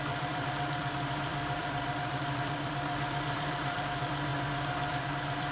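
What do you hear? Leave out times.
Ford 4.2 L V6 idling steadily, its serpentine belt and accessory pulleys turning, with a steady hum and a faint high whine. It runs with no squeak after the new cam synchronizer, only a little gear noise, which the owner takes for normal.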